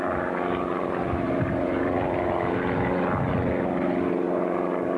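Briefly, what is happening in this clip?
Hughes 300 light helicopter in flight: its four-cylinder piston engine and rotors make a steady, even drone with a hum of several steady pitches.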